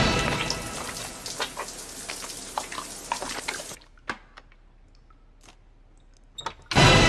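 A sudden loud horror-film stinger hit that rings with a chord and fades over about a second, over a running shower spraying and dripping that cuts off abruptly about three and a half seconds in. A second loud stinger hit strikes near the end.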